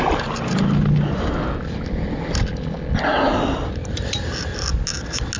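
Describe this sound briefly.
Wind rumbling on the microphone.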